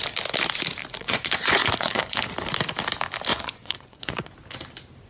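Foil wrapper of a trading-card pack being torn open and crinkled: a dense run of crackling rips that thins out and stops after about four seconds.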